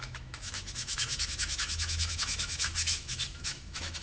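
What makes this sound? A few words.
sandpaper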